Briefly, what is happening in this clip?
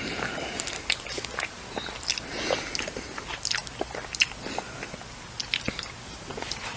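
Close-up mouth sounds of a person chewing and biting into a chicken nugget, with irregular wet clicks and crunches.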